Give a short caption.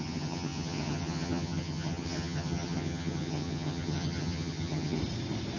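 Harz narrow-gauge steam locomotive 99 7232-4, a metre-gauge 2-10-2 tank engine, rolling past close by with a steady rumble and a few light clicks of wheels over rail joints.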